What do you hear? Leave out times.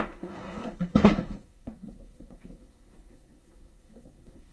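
Small clicks and knocks of CNC router frame parts being handled on a wooden table.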